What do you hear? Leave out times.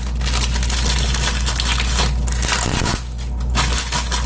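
Clear plastic wrapping being torn and peeled off a hard harmonica case, crinkling and crackling in irregular bursts, with a few loud sharp clicks along the way.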